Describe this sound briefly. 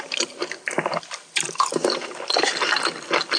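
Close-miked wet chewing of raw oysters: a continuous run of small, irregular moist clicks and smacks.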